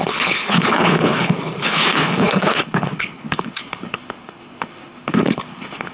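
Handling noise of small objects on a table: rustling for about three seconds, then a run of sharp clicks and taps, with a short cluster of knocks near the end.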